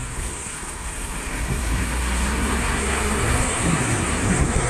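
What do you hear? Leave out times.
An Alexander Dennis Enviro 400 double-decker bus pulls past at close range. Its diesel engine runs under load with a whine that rises steadily as the bus accelerates away, and its tyres hiss on the wet tarmac.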